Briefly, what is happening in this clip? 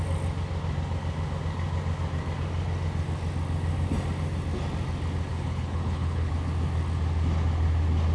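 MBxd2 diesel railcar on metre-gauge track running past: a steady low engine hum that grows louder.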